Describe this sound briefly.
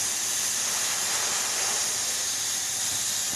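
Plasma cutter torch hissing steadily.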